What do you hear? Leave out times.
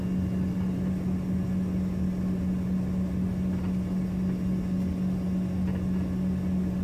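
Steady drone of an Embraer ERJ-145's two rear-mounted Rolls-Royce AE 3007 turbofans near idle as the jet taxis, heard inside the cabin, with a strong steady low hum running through it.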